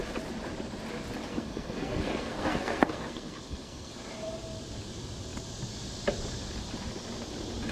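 Mountain bike riding over a dirt trail: tyres rolling on dirt and the bike rattling, with a few sharp clicks and knocks. About seven and a half seconds in it gets louder and rougher as the tyres run onto concrete paver blocks.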